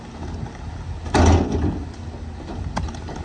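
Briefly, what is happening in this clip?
Rock loads sliding and tumbling out of the raised beds of dump trucks: four heavy crashes of falling rock, over the low running of the trucks' diesel engines.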